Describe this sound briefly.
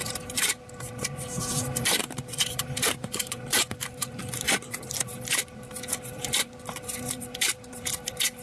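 Paper masking tape being pulled off the roll, torn and pressed down onto floor tiles.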